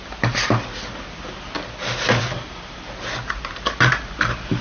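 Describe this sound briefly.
Small cardboard boxes being slid out of a larger cardboard box and set down on a wooden table.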